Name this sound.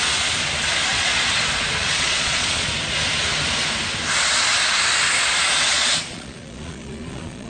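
steam locomotive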